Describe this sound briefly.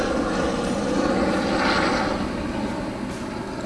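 Propeller aircraft flying over.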